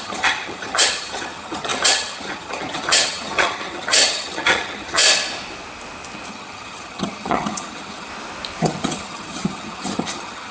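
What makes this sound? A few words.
car suspension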